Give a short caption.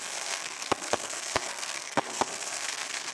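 Fireworks firing.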